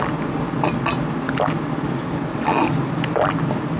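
A man gulping a drink from a metal bowl: about six separate swallows, spaced irregularly.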